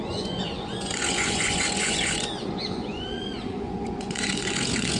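Fishing reel clicker ratcheting in two bursts of rapid clicks, about a second in and again near the end, as a fish pulls line off a rod set in its holder. Birds call with repeated arched whistles in between.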